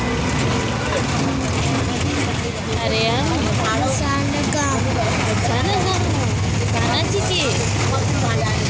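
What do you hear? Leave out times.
Steady low rumble of a moving vehicle's engine and road noise heard from inside the vehicle, with indistinct voices over it.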